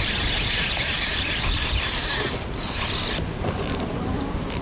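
Spinning reel being cranked, its gears whirring steadily for about three seconds, stopping, then whirring again briefly.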